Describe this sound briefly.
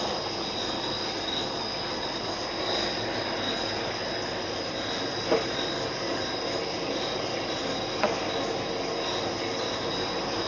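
Monarch lathe running, a steady mechanical whir of motor and gearing with a high, even whine.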